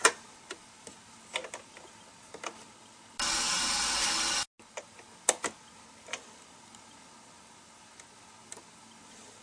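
Small clicks and taps of a tiny plastic pot being handled, then about a second of water running from a toy kitchen faucet into it, stopping abruptly, followed by a few more clicks.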